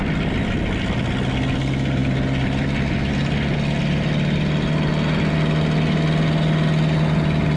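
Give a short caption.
Fishing boat's diesel engine running steadily with a low hum.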